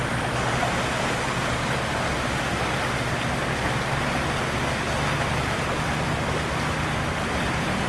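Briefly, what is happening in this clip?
White Pass & Yukon steam locomotive hauling passenger cars, heard as a steady rushing noise with a low hum and no distinct chuffs.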